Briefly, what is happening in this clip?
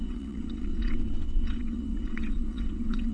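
Water splashing and gurgling along a moving boat's hull in small irregular crackles, over a steady low rumble.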